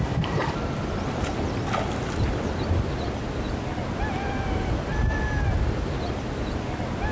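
Steady outdoor rush of wind on the microphone with low buffeting, a few sharp clicks early on, and a bird giving several short whistled calls in the second half.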